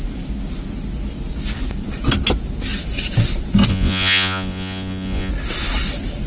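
Street ambience: a steady low rumble with soft swells of hiss, broken a little under two and a half seconds in by two sharp clicks in quick succession and, about a second later, two dull knocks.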